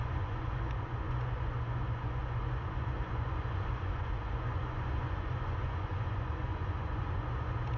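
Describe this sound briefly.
Air Tractor 502XP's turboprop engine and propeller droning steadily in flight, heard from inside the cockpit.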